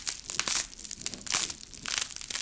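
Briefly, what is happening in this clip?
A thick skin of dried paint, about 50 layers deep, being peeled off bubble wrap: an irregular run of crackling, crinkling and tearing as the paint pulls away from the plastic bubbles.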